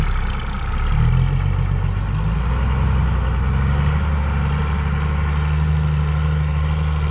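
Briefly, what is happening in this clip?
Diesel engine of a truck heavily loaded with sugarcane, pulling away across a field under load.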